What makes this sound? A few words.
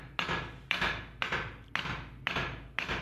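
hammer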